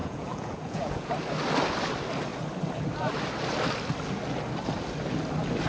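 Wind buffeting the microphone and choppy water splashing against a boat's hull, in gusts that swell about one and a half and three and a half seconds in, over a low steady drone.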